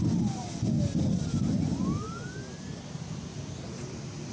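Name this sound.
siren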